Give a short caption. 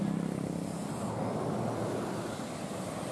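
Road traffic.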